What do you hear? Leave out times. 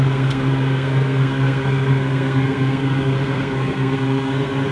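Aerial ropeway machinery and haul cable running with a steady, many-toned hum.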